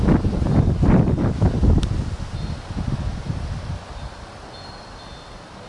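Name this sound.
wind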